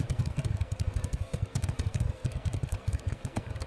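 Computer keyboard typing: a rapid, irregular run of keystroke clicks, several a second, over a steady electrical hum.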